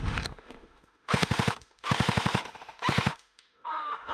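An airsoft rifle fires three rapid full-auto bursts about a second apart. The middle burst is the longest.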